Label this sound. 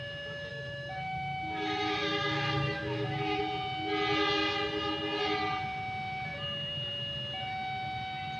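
level crossing alarm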